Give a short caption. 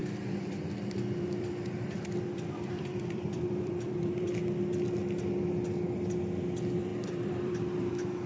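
Steady machinery hum from a ship, holding two constant low tones, with faint light clicks and rustles over it.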